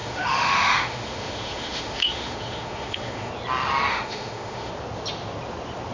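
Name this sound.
animal calls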